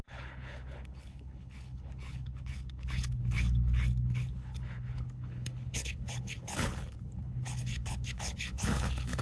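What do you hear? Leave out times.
Birch bark being scraped: a series of faint, irregular rasping strokes as it is shaved and struck with a ferro rod for sparks to light it.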